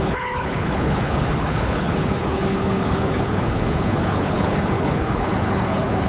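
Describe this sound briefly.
Busy city-street traffic: a steady rumble of engines and road noise.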